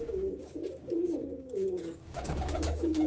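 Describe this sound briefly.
Domestic pigeons cooing repeatedly in the loft, their low wavering calls overlapping.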